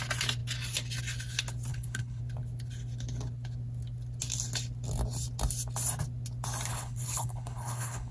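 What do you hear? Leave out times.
Square origami paper being folded and its creases pressed flat with the fingers: irregular rustling, sliding and scraping of paper, with a low steady hum underneath.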